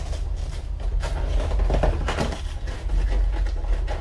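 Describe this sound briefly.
Cardboard shipping box being opened and its packaging handled: repeated rustling, scraping and flapping of cardboard.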